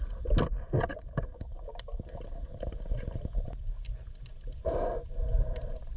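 Muffled underwater sound heard through a waterproof action-camera housing: a low rumble of moving water with scattered clicks and knocks, a sharp knock about half a second in. Near five seconds a short muffled gurgle.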